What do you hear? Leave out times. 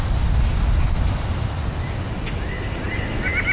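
Outdoor insect chorus.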